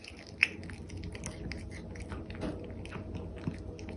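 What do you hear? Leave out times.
A tabby cat chewing and biting a small piece of food, a run of faint clicks and crunches.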